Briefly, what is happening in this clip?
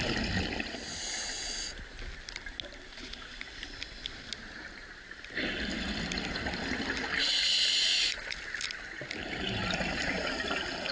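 A scuba diver breathing through a regulator underwater.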